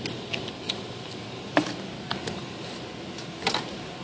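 Scattered light clicks and knocks from a wire shopping cart being handled, over a steady background hum.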